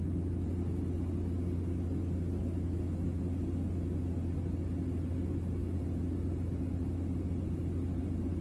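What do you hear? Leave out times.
Steady drone of a small propeller plane's engine and propeller in cruise, heard from inside the passenger cabin.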